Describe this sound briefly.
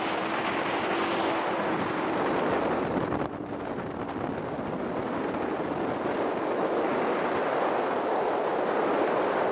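Bass boat running at speed: wind buffets the microphone and water rushes along the hull.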